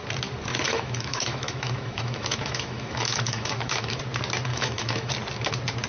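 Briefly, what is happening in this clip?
Fingers tapping and scratching on clear plastic packaging and a plastic bag holding a toy make-up set, in quick irregular clicky taps.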